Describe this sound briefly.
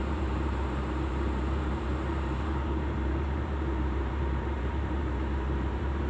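Steady low engine-like drone.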